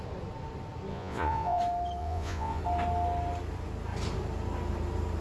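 MTR M-train saloon doors opening at a station stop. A click, then a high-low two-note door chime sounds twice while the sliding doors open with a few clunks. A steady low hum runs underneath.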